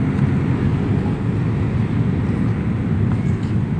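Steady low outdoor rumble of city background noise, with no distinct events standing out.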